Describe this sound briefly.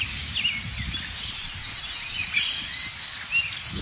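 Many birds chirping and singing in a dense chorus of short, quick calls over a steady high-pitched insect drone, with a low uneven rumble underneath.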